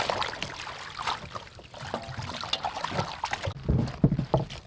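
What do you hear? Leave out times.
Water splashing and sloshing as hands scrub leafy greens in a stainless-steel basin of water.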